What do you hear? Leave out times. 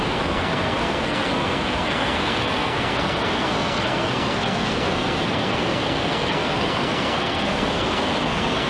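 Ocean surf washing onto a sand and cobble beach: a steady, even rushing.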